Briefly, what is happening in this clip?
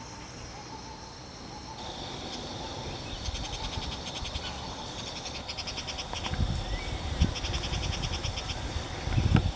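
Forest insect chorus.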